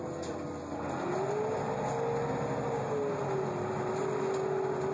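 Irisbus Citélis 12 bus drivetrain with Voith automatic gearbox pulling away, heard from inside the cabin: a whine rises in pitch about a second in as the bus accelerates, holds, then eases down a little and stays steady over the running rumble.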